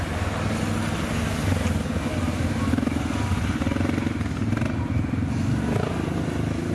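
ATV engines running with a low, continuous rumble as two four-wheelers ride past, one after the other.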